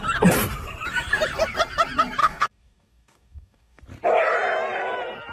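A small dog yapping in quick short barks, about four or five a second, which stop abruptly. After a moment of silence, a cat's long, drawn-out yowl begins near the end.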